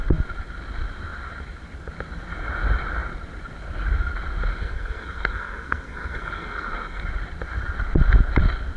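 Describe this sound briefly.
Skis sliding and scraping over chopped-up piste snow on a downhill run: a continuous swishing hiss with low rumbling swells. A few sharp knocks break through.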